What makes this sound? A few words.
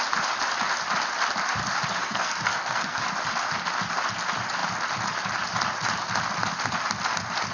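audience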